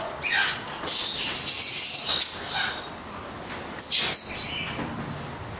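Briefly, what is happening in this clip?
Yellow-thighed white-bellied caiques (Pionites leucogaster xanthomeria) calling in short, high-pitched chirps and squawks.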